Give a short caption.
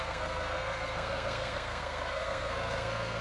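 Desta 3-tonne off-road diesel forklift engine running steadily.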